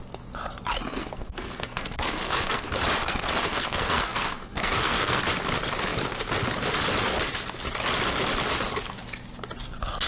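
Ruffles potato chip bag crinkling loudly right at the microphone for several seconds, a dense crackle with a brief break in the middle. There are shorter crunches before and after it, and a bite into a chip near the end.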